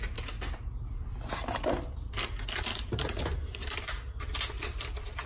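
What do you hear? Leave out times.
Foil blind-bag packet crinkling as it is pulled from its cardboard display box and handled. It makes an irregular run of sharp crackles and clicks.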